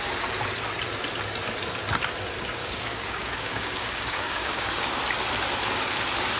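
Pork chops frying in grease heated to 350°F: a steady sizzle with a few scattered pops.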